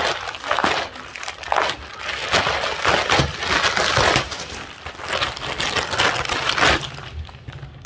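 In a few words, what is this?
plastic bag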